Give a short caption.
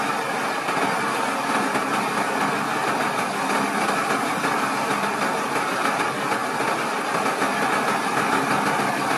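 Heavy truck's diesel engine running steadily while it drives the hydraulics of a Palfinger knuckle-boom crane as the boom extends.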